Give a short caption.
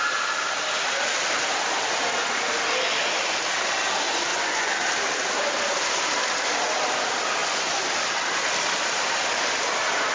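Steady rushing water noise of an indoor swimming pool hall.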